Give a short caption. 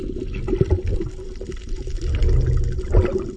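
Water sloshing and gurgling against the camera, muffled, over a steady low hum.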